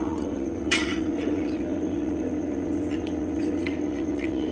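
Stainless steel spoon clinking against steel bowls and a thali, two sharp clinks about a second apart and then a few faint ticks, over a steady low hum.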